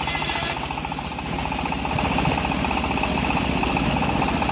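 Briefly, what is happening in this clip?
Engine-driven home-built bandsaw mill running steadily as a teak log on its carriage is fed into the blade, a continuous machine drone with blade noise.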